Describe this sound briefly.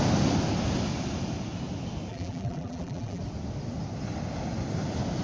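Surf breaking and washing over a sandy beach: the swash runs up the sand and the backwash drains back.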